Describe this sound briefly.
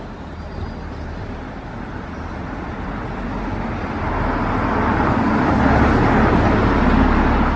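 Street traffic.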